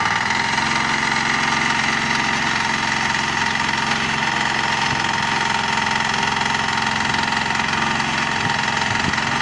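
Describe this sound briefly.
Mini excavator's small engine running steadily under digging work.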